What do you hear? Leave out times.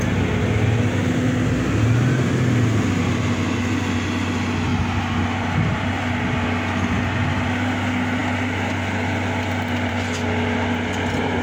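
Heavy diesel engine, most likely the Hitachi EX200 excavator's, running steadily with a constant low drone.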